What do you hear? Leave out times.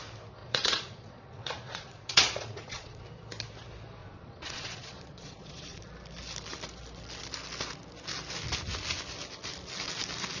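Parcel packing material being handled.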